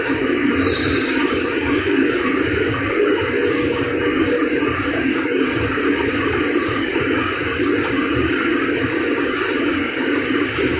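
Steady hiss of room background noise, even and unbroken.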